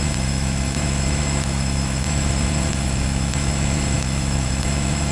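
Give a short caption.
Steady helicopter noise heard from a camera mounted at the open cabin door during a hoist.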